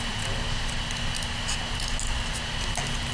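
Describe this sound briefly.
Scissors snipping through green cardstock to cut out leaf shapes by hand: a scatter of small, irregular snips.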